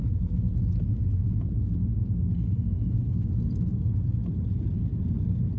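Car driving at road speed, heard from inside the cabin: a steady low rumble of engine and tyre noise.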